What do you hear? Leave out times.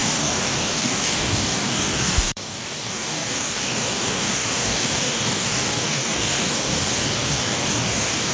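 Loud, steady rush of water from Kaparkan Falls' tiered cascades pouring over their limestone terraces.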